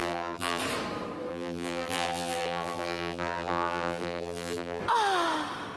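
Indistinct voices and chatter in a large, reverberant hall, with one voice calling out in a long downward-sliding exclamation about four and a half seconds in.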